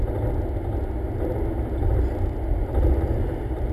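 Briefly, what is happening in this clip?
Car driving on city streets, heard from outside on the hood: engine, road rumble and wind on the microphone, with irregular surges and rattles.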